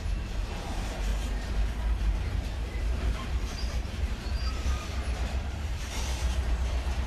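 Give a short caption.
Loaded grain train's covered hopper cars rolling past: a steady rumble of steel wheels on rail, with clicking as the wheels pass over the rail joints.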